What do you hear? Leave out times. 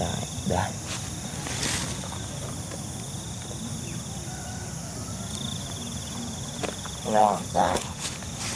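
A steady, high-pitched chorus of insects in the grass.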